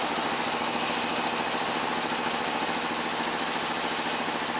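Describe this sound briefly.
MIC 18-18-6 PET bottle washing, filling and capping monoblock machine running: a steady, loud mechanical hum over an even hiss, with no break.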